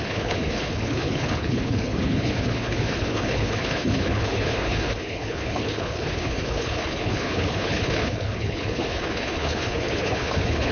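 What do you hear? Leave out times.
Steady rain falling on a tiled roof, with water pouring and trickling off the roof edge. A low rumble rises and falls underneath.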